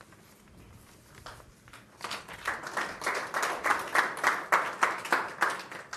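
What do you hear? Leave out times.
Audience applauding. A few scattered claps come first.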